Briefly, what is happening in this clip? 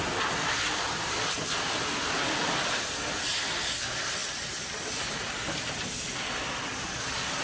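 Pressure washer lance jetting water onto the steel bodywork of a concrete mixer truck, a steady hiss of spray striking the metal.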